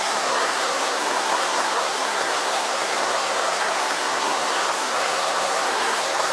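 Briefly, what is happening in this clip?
Shallow mountain stream running over a cobble riffle: a steady rushing of water.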